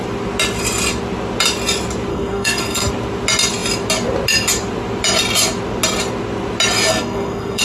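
Metal slotted spatula scraping and knocking against a plate, pushing cooked food off it into a saucepan: a string of sharp clinks, about one or two a second, over a steady low hum.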